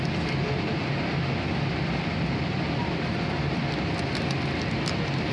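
Steady cabin noise of an airliner in flight: engine and airflow noise that holds even throughout, heaviest in the low range. A few faint light ticks sound over it.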